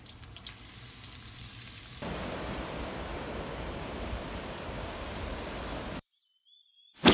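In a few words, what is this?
birds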